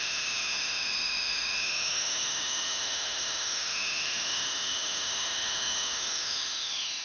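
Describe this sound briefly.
Electric drill running with a small bit, boring out the rubber insulation left inside a charger cable's strain-relief junction. Its motor whine is steady but dips briefly in pitch again and again as the bit bites into the material.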